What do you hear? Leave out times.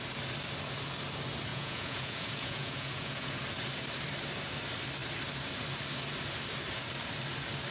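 Diced chicken and vegetables frying in a pot.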